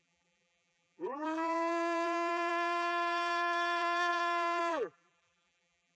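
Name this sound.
call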